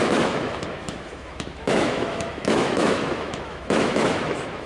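Aerial fireworks bursting in quick succession, five bangs roughly a second apart, each trailing off in a rolling echo, with a few sharp crackles in between.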